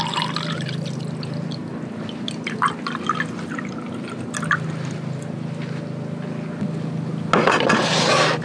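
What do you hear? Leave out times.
Making coffee with a Bialetti Moka Express aluminium stovetop pot: quick runs of light metal clinks as a spoon and the pot's parts are handled.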